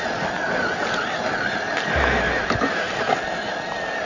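Steady high whine of a TRX-4 RC crawler's 4600 kV sensorless brushless motor and Sidewinder 3 speed controller as the truck drives, with a few faint snaps and a low thump about two seconds in.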